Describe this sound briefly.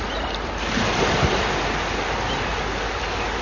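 Small waves breaking and washing up a sandy beach.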